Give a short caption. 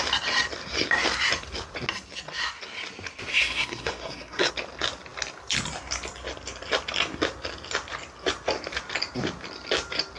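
Eating sounds: a wooden spoon scraping and clicking against a large bowl of mixed bibimbap, with chewing of the rice in between, many short clicks and scrapes.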